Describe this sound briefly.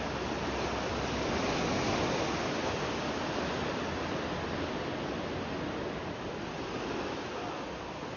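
Ocean surf.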